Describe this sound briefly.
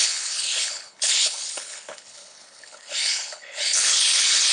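Air hissing out of a leaking bicycle tyre.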